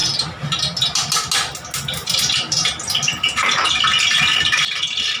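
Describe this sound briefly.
Metal spoon scraping and clinking inside a tin of ghee, many quick clicks and scrapes.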